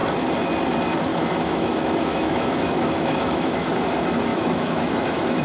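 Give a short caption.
Multi-spindle thread-covering machine running steadily as it slowly winds metal wire around a fibre core: a continuous, even mechanical running noise with a faint steady hum.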